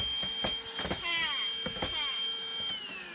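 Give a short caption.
Handheld cordless vacuum running with a steady high whine, its nozzle knocking against the window sill and track, with a few short falling squeals from the suction.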